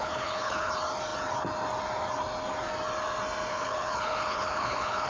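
Eureka Mighty Mite canister vacuum running steadily with a constant whine as its wand sucks across van floor carpet. A brief sharp click about one and a half seconds in.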